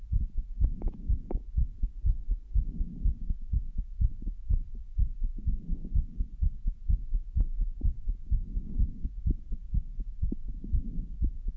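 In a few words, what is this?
heartbeat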